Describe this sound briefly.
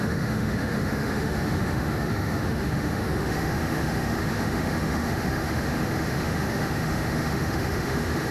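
Propeller engine of a small aircraft running steadily in flight, heard on board with a low rumble of wind.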